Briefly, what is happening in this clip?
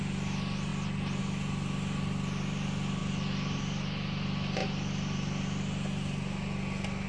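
A steady, low mechanical drone like a small engine running.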